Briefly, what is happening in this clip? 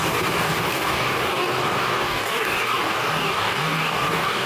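Car-cabin road noise while driving on a wet, slushy highway: steady tyre hiss under an engine drone.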